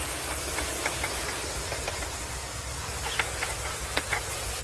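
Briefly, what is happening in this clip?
Chapin hand-pump sprayer misting carpet cleaner onto carpet: a faint, steady spray hiss, with a few scattered light ticks.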